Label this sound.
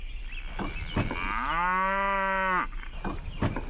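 cow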